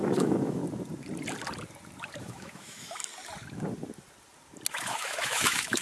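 Water sloshing and dripping as a person moves in shallow water, then louder splashing from about four and a half seconds in as she scoops water with her hands. Wind rumbles on the microphone.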